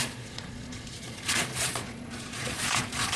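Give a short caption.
Plastic packing, bubble wrap and tape, crinkling and tearing in short, irregular bursts as a parcel is unwrapped by hand.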